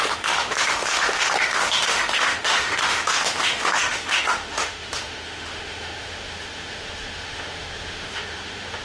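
A small audience clapping, dying away about five seconds in, leaving a low steady background hum.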